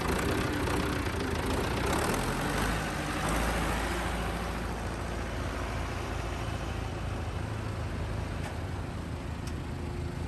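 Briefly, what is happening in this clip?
Ford diesel tractor engine running as the tractor is driven, its note swelling and easing with the throttle a couple of times.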